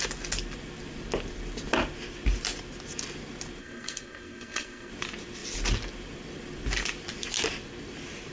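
Scissors snipping open a foil trading-card booster pack, then the foil wrapper crinkling and the cards being slid out and handled: scattered sharp clicks and short rustles, the sharpest about two seconds in.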